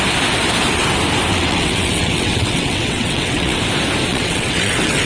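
Ocean surf breaking and washing onto the shore: a steady rush that swells near the start and again about five seconds in, over a rough low rumble of wind on the microphone. There is one short low bump about two and a half seconds in.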